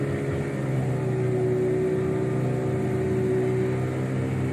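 Motorboat engine running steadily as the boat cruises over open water, an even hum that holds its pitch throughout.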